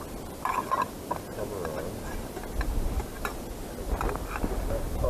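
Scattered sharp clicks and light knocks from a small twig stove and metal cooking gear, with a fry pan of sausages on the fire. Two louder clicks come a little after half a second in. A low wind rumble runs underneath.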